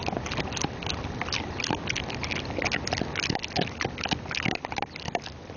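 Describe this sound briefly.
A dog chewing a bone.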